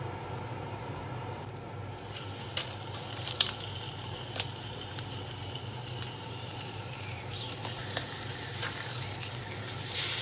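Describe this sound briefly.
Sliced meat sizzling in sesame oil in a Vermicular cast-iron frying pan as it is stirred with wooden chopsticks.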